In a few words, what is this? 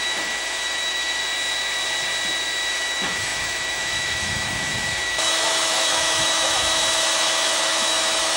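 steam locomotive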